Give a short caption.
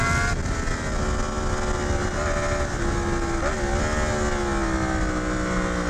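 Yamaha MT naked motorcycle's engine pulling hard. The revs climb and drop back again and again as it accelerates, shifts gears and backs off, over steady wind rush and road noise.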